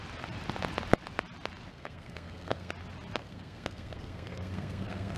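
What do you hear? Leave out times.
Steady rain falling, with frequent sharp taps of drops landing close by.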